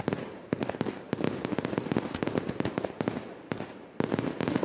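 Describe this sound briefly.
Aerial firework shells bursting.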